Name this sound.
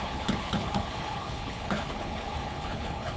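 rain drips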